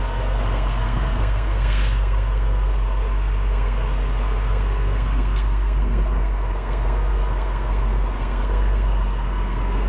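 1965 Ford Mustang's 289 four-barrel V8 idling steadily through a Magnaflow dual exhaust, an even low rumble with no change in speed.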